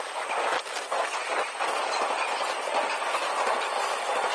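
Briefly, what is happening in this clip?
Double-stack intermodal well cars rolling by: a steady rattling rumble of steel wheels on rail, with irregular clicks as the wheels pass over rail joints.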